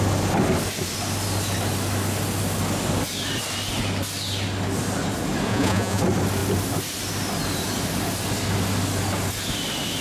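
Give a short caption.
GP-6000 PET stretch blow moulding machine running: a steady loud hiss of compressed air over a constant low hum.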